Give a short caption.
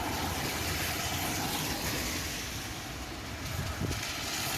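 Strong wind buffeting the microphone: a steady rumble with gusts and short knocks.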